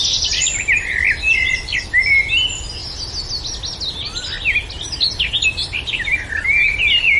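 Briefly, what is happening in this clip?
Birds chirping and trilling in a busy chorus.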